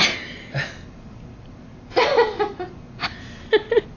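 A newborn baby making a few short vocal sounds: a brief breathy burst just after the start, then small high-pitched grunts and whimpers in the second half.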